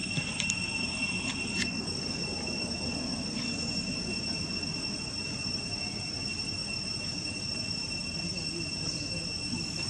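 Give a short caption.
Insects droning steadily outdoors: one unbroken high-pitched tone with a fainter, higher overtone.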